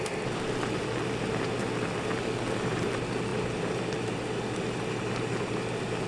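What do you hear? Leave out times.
Automatic ramen cooker at work.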